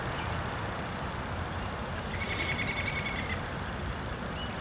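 A bird's short, rapid high trill, lasting about a second from roughly two and a half seconds in, over a steady low outdoor rumble.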